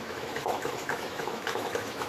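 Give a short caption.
Thick semolina-and-curd batter being mixed by hand in a steel bowl: a wet, squishing sound with many small irregular ticks and taps.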